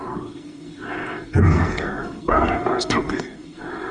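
A voice whispering a prayer in short, breathy phrases with pauses between them.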